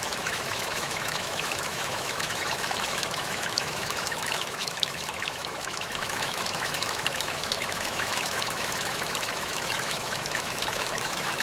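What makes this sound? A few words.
aquarium water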